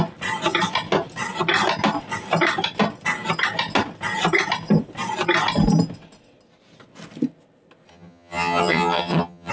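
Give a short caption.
A CPM 15V steel knife blade in a weighted rope-cutting test rig, drawn repeatedly through rope in a fast run of rasping slicing strokes with metallic clatter from the rig.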